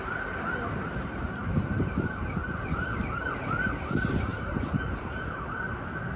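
Emergency vehicle siren in a fast yelp, its pitch rising and falling about three times a second and fading away near the end.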